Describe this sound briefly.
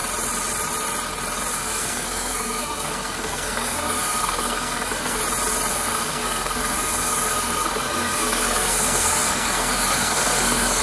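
Wood lathe running steadily with a turned wooden candlestick spinning while a strip of sandpaper is held against it, giving an even hiss over the motor's hum.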